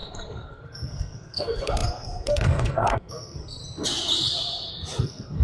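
Basketball bouncing on a hardwood gym floor several times, each bounce echoing in the large hall, with short high squeaks of sneakers on the court.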